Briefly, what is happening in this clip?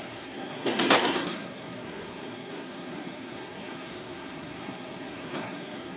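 A butcher's hand knife cutting and pulling a hanging carcass apart.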